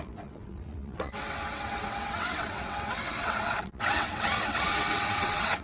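Power drill-driver backing out the terminal screws on an electric water heater element to free the wires. Its motor runs twice, for about two and a half seconds and then about two seconds, with a short pause between.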